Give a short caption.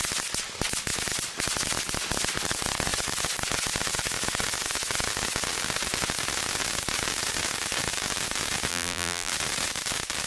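St8ment 'Bombas Y Granadas' cone fountain firework burning: a continuous rushing hiss of sparks thick with crackles and sharp pops.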